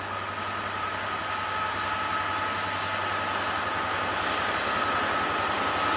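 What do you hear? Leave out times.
Direct Rail Services Class 66 diesel-electric freight locomotive approaching at speed, its two-stroke diesel engine and the rumble of the train steadily growing louder.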